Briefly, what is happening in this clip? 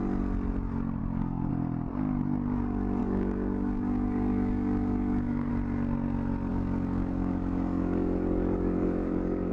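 KTM 690 SMC R's single-cylinder engine running through an Arrow Thunder slip-on exhaust with its dB-killer fitted, heard from the rider's backpack while riding. It pulls through the gears, the pitch climbing and dropping back at each of several upshifts, with stretches of steadier cruising between.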